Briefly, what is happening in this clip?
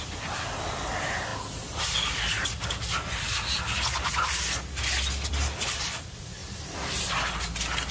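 Hose spraying over the cleaned throttle body and EGR valve parts, a hissing spray that starts and stops several times.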